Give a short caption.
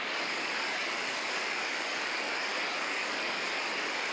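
Flash-flood water rushing over the ground, a loud, steady roar of moving water.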